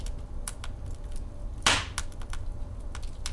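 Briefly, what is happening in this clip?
Douglas fir logs burning in a fireplace, crackling with many small scattered clicks over a low steady rumble.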